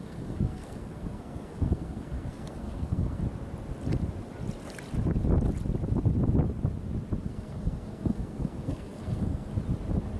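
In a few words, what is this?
wind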